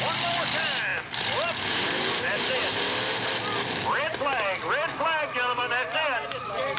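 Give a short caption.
Demolition derby car engines running and revving, with many people's voices talking over them throughout.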